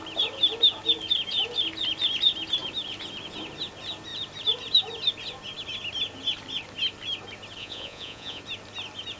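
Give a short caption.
Muscovy ducklings peeping, many rapid high peeps in bouts with short breaks. Short low clucking notes from an adult bird come in small groups now and then.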